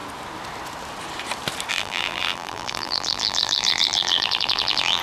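A songbird sings a quick trill of short, high repeated notes that fall in pitch over about two seconds, starting about three seconds in and ending with a short flourish. A few soft rustles come before it.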